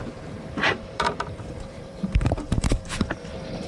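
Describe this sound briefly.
Scattered clicks, knocks and rustles from a just-landed bass being handled and held up close, over a faint steady hum.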